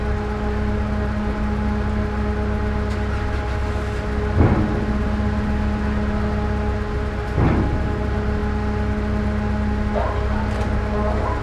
Soundscapes > Other
250810 202810 PH Ferry boat docking and unloading
Ferryboat docking and unloading. I made this recording from the deck of a ferryboat docking in the harbour of Calapan city (Oriental Mindoro, Philippines). First, one can hear some cars starting while the ship gets ready for docking. Then, several machineries will be activated (anchor, doors opening, and more), and the vehicles will start to exit. Recorded in August 2025 with a Zoom H5studio (built-in XY microphones). Fade in/out applied in Audacity.
machinery, noise, bang, atmosphere, ferry, ship, ferryboat, field-recording, unloading, loud, trucks, unload, port, vehicles, engine, cars, Calapan-city, Philippines, heavy, noisy, motorcycles, machine, docking, boom, dock, harbour, boat, pier, voices